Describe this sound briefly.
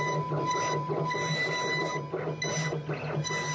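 CNC router spindle whining steadily while its bit carves a relief pattern into a wood panel, the cutting coming through as rapid, uneven rasps.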